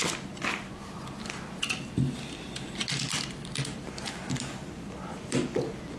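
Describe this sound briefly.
Plastic Lego bricks clicking as they are handled and pressed together by hand.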